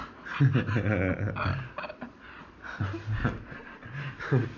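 Indistinct voices talking in short bursts, with what sounds like light chuckling.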